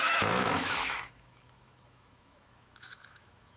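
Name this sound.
electric drill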